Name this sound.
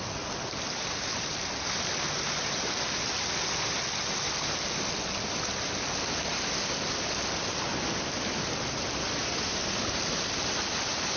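sea waves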